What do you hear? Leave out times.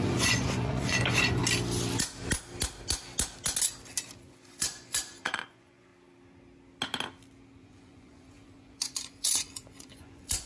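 Hand hammer striking a knife blade forged from an aircraft bolt on a small round steel anvil.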